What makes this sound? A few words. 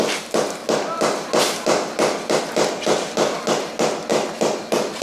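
tile tapping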